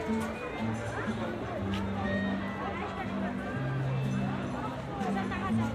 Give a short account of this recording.
summer party in the garden of Nachbarschaftshaus (neighbourhood house), people of all ages from the neighbourhood gather here, the building also hosts a kindergarden. (tech: Sony PCM D50 + Primo EM172)